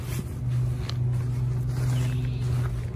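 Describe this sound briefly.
Tent poles being fitted into the tent's plastic hubs: scattered clicks, with scraping and rustling of the tent fabric, over a steady low hum.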